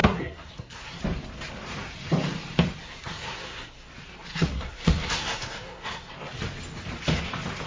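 A large sheet of 5/8-inch CDX plywood being lifted and manoeuvred into place: a string of irregular wooden knocks and thumps as it bumps about, several over a few seconds.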